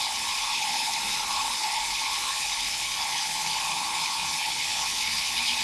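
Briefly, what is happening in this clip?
A T-34 remote-control helicopter's electric motor and rotor whining steadily in flight. The pitch wavers slightly up and down with the throttle.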